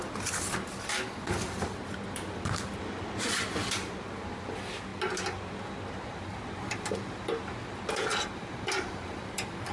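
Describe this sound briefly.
Scattered metal clicks, taps and clanks from a gas stove's steel body and brass valve assembly being turned over and handled.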